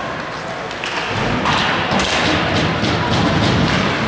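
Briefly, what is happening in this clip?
Game-play impacts.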